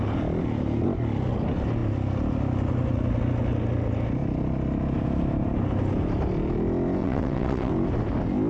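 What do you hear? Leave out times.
2020 Yamaha YZ450F dirt bike's single-cylinder four-stroke engine running under load while riding, its pitch rising and falling again and again with the throttle.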